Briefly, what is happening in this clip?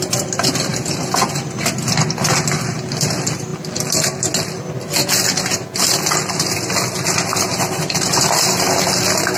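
Aluminium foil crinkling faintly and unevenly with sharp little crackles as it is pressed and rolled tightly by hand.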